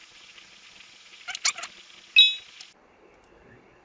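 A quick run of computer-mouse clicks a little under one and a half seconds in, followed half a second later by a short bright ringing ping that fades quickly.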